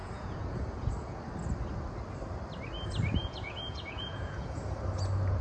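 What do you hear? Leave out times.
Dawn farmland ambience.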